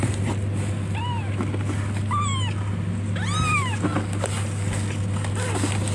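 Young kitten mewing: three short, high, rising-then-falling mews about a second apart, calling for its mother cat. A steady low hum runs underneath.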